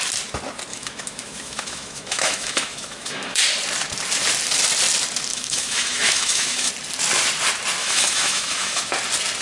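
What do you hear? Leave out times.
Packaging crinkling, crackling and tearing in irregular bursts as a new blank canvas is unwrapped by hand.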